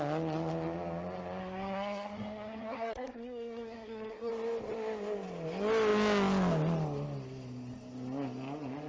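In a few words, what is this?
rally car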